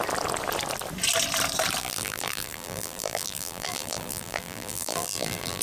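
Scattered metallic clinks and scrapes of a spatula and an aluminium karahi against a steel serving bowl, some with a short ring, as thick fish curry is tipped out and scraped from the pan.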